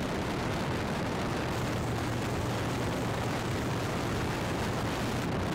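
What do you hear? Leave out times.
Heavy wind buffeting on the microphone of a motorcycle riding at highway speed, with a steady engine hum underneath.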